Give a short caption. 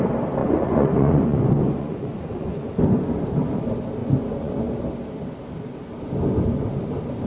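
A long peal of thunder.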